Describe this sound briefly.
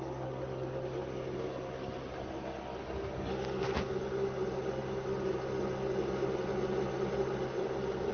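Small 12 V DC fan of a homemade drum air cooler running with a steady hum.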